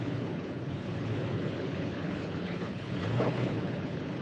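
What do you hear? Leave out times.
Off-road truck engine running.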